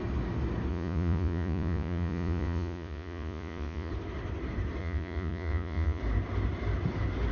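CN diesel locomotives, a three-unit helper set, running past in a steady low engine drone with rail noise. The sound drops slightly and changes character about two and a half seconds in.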